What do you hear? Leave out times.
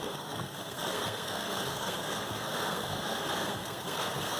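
Heavy rain pouring down in a storm, a steady dense hiss of water.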